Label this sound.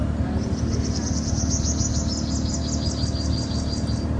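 animal chirp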